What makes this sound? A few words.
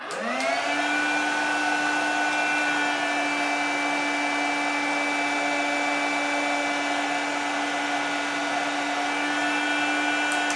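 stick vacuum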